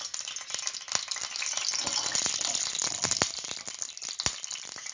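Hot ghee sizzling in a stainless steel pan on a gas burner, a steady high hiss with frequent irregular crackles and pops.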